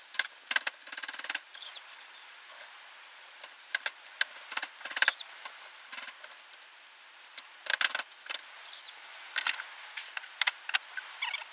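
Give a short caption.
Claw hammer tapping on a strip of perforated metal strapping held in a bench vice, with metallic clinks and rattles as the strip is bent and handled. The taps come in irregular clusters of sharp clicks.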